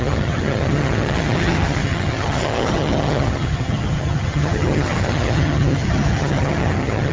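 Small sea waves breaking and washing up on a sandy beach, with wind buffeting the microphone; one wave breaks more loudly about three seconds in.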